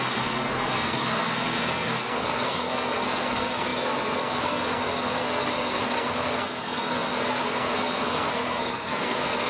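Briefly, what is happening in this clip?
Diesel engine of a railway track maintenance machine running steadily with a low hum.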